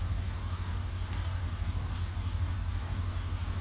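Mobile crane's diesel engine running steadily during a lift, an even low rumble.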